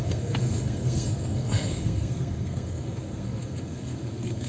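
Car engine running with a steady low rumble, heard from inside the cabin while the car creeps forward in slow traffic.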